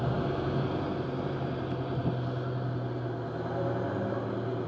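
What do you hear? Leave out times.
Motor vehicle engine running close by on the street.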